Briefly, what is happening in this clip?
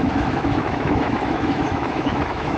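Passenger train wheels clacking over the rail joints, with a steady rumble, heard from inside a carriage with open windows.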